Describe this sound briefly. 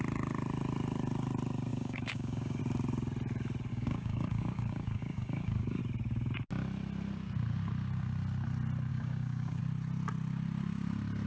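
Small motorcycle engine running steadily while being ridden, with heavy wind noise on the microphone.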